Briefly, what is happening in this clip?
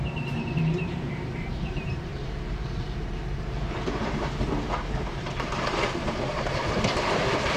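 Heavy diesel dump truck engines running with a steady low drone and mechanical rattling.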